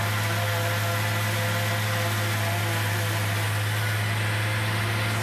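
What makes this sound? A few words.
engine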